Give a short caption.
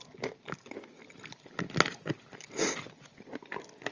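Close-up mouth sounds of crunchy clay and chalk being bitten and chewed.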